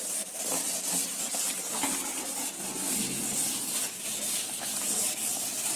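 Handwriting: short, uneven scratching strokes of a writing tip rubbing across the writing surface as a solution is written out.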